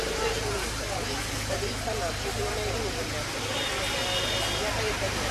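Open-air market ambience: people's voices talking in the background over a steady low rumble of traffic.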